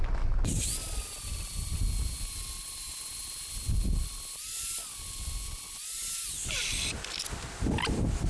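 Angle grinder with an abrasive disc starting up about half a second in and grinding the edges of a steel chisel's square shank, a steady high whine whose pitch shifts as the disc bears on and lifts off the metal. It is switched off and winds down near the end, followed by a few metallic knocks as the chisel is handled.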